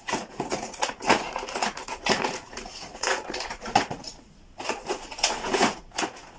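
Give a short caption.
Cardboard toy box being opened and its clear plastic packaging tray handled, giving a continual irregular crinkling, rustling and clicking.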